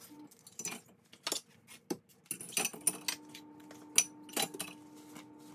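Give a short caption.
Ceramic mugs, plates and bowls clinking and knocking against the wire rack of a dishwasher as it is loaded by hand: a rapid, irregular series of clicks and clatters.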